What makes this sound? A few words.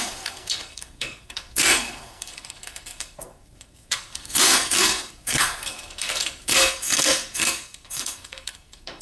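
cordless ratchet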